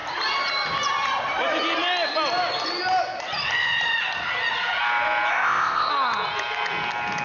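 Basketball shoes squeaking repeatedly on a hardwood gym floor, with a basketball bouncing, as players run the court during a game.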